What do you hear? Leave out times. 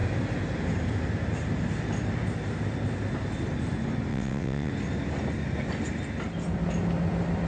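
Class 56 locomotive's 16-cylinder Ruston Paxman diesel engine working under load with a steady low note.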